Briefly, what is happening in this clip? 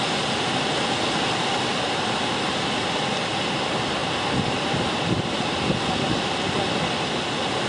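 Steady rushing of the Moconá Falls and the churning river water below them.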